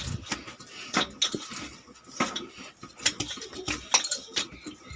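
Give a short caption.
Hands kneading soft, oiled yeast dough for pizza in a stainless-steel bowl: irregular wet slaps and squelches.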